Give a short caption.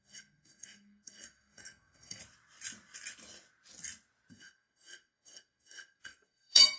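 Mashed cauliflower being mixed by hand in a glass bowl.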